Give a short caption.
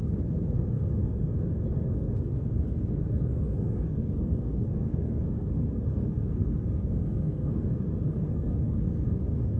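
Steady, loud rumble of an Airbus A319-132's IAE V2500 engines and airflow, heard inside the passenger cabin during departure.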